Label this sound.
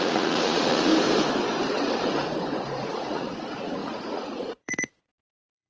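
radio static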